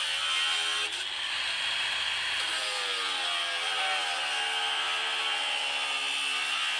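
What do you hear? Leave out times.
Makita XAG12 36V (two 18V batteries) cordless 7-inch angle grinder with an abrasive cut-off wheel cutting a steel Y-post, its motor whine dipping in pitch several times as the load rises under harder pressure.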